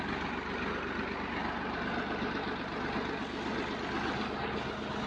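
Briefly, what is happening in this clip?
Fiat 480 Special tractor's three-cylinder diesel engine running steadily at a constant speed while driving a tube well pump.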